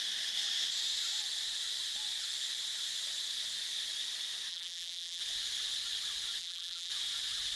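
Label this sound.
insects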